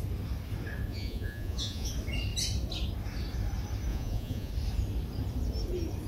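Small birds chirping: short, high calls scattered through, over a steady low rumble.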